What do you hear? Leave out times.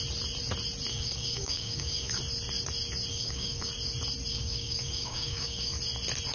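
Steady chorus of night insects, a high, rapidly pulsing chirring that goes on unbroken.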